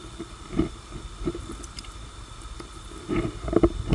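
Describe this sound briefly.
Muffled underwater noise from a submerged camera.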